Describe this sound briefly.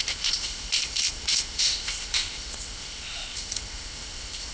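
Computer keyboard being typed on.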